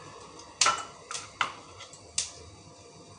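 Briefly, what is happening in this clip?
Hand-cutting of boiled potatoes with a small knife over a glass bowl: about six light, sharp clicks and clinks at irregular intervals.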